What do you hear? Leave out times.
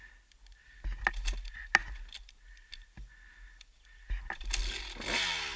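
A few scattered knocks and clunks.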